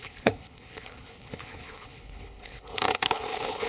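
Compound butter being mashed in a stainless steel mixing bowl: soft squishing and scraping, with a sharp knock about half a second in. About three seconds in, plastic cling wrap is pulled from its box and smoothed out, a steady crinkling rustle.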